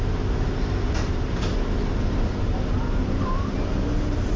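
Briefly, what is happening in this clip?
Konan Railway electric train running.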